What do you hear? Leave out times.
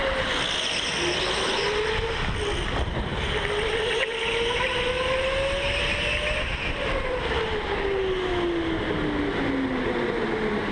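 Electric go-kart motor whining, its pitch climbing on the straights and dropping into the turns, over steady noise from the kart on the track.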